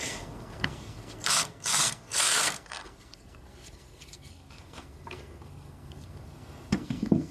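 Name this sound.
power drill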